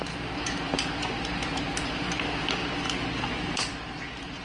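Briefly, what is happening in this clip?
Scattered plastic clicks and clatter from a car cigarette-lighter socket splitter, its cable and its clear plastic packaging being handled.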